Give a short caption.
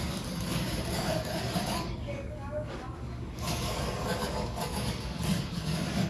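Excess carpet being cut off along the base of a wall after stretching: a blade drawn through the carpet backing in repeated scratchy cutting strokes, with short pauses between runs.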